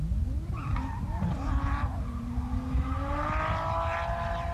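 A drift car's engine revving up and down as it slides, with tyre squeal; near the end the revs climb steadily in one long rise.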